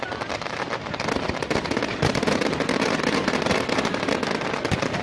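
A dense barrage of aerial firework shells bursting, a continuous run of rapid overlapping bangs with a few louder booms.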